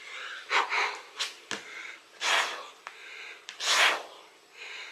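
A man breathing hard and fast while doing burpees, with loud, forceful exhalations about every second and a half.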